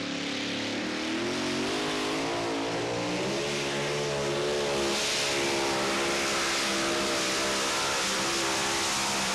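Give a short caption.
Pulling truck's engine run hard under load.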